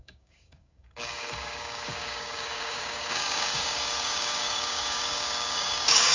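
Cordless drill fitted with a 1.5 mm bit, drilling a small pilot hole into an airsoft rifle receiver. The drill motor starts up about half a second in and runs steadily, stepping up in loudness twice and ending at its loudest.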